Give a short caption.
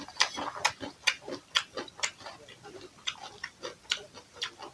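Close, wet chewing and lip smacking of someone eating rice and vegetables by hand.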